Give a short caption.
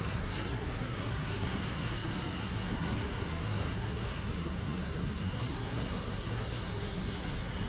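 Motorcycle engine running steadily while riding, heard from the bike itself, with street traffic around it.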